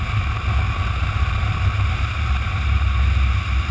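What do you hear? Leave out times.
Motorcycle cruising steadily at road speed: a constant low wind rumble on the microphone mixed with engine and road noise, with no change in pace.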